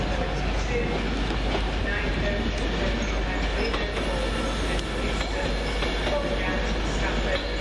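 Coaches of a departing passenger train rolling away along the rails, a steady sound of wheels running on the track.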